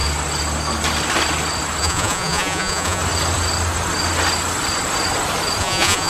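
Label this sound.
insect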